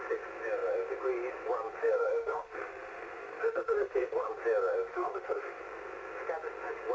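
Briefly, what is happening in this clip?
Shannon Volmet aviation weather broadcast received on 5505 kHz upper sideband through a Yaesu FT-840 transceiver's speaker: a voice reading airport forecasts, narrow and tinny over a steady shortwave hiss, its strength rising and dipping.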